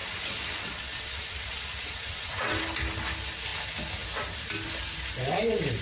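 Light clicks and knocks of metal kitchen utensils being handled, over a steady hiss. Two of the knocks are followed by a short ringing note, like a metal pot or kadhai being set down.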